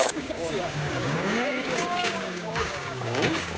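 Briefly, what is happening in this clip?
Sound of rally crash footage: spectators' voices, with a rally car's engine and sharp knocks from the crash.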